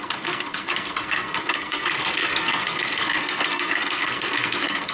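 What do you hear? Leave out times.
Industrial cylinder-arm sewing machine stitching leather.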